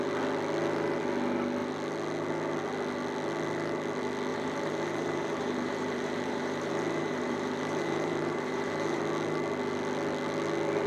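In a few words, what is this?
car engine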